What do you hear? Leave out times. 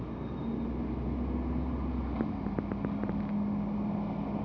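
Tram running round a tight turning loop, heard from on board: a steady motor hum over the rumble of wheels on rail.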